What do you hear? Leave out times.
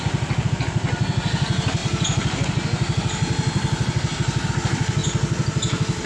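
An engine running steadily, with a fast, even pulse.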